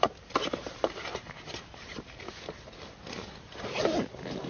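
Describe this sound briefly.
A zip being worked.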